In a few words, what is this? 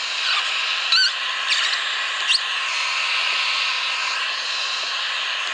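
heat gun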